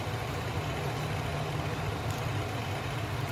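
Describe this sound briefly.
Steady low mechanical hum, like a motor running, with a few faint small clicks.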